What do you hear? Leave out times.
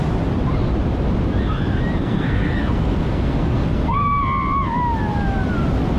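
Bridal Veil Falls crashing onto the rocks at close range: a loud, steady roar of pounding water.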